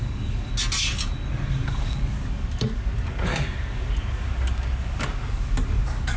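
Scattered small metal clicks and clinks from a laptop's display hinges and lid cover being handled and tapped with a screwdriver, over a steady low hum.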